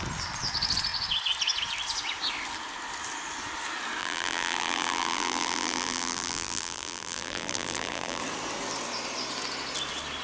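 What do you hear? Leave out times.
Outdoor village street ambience picked up by a camera's built-in microphone.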